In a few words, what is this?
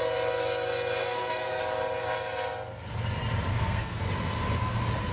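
train horn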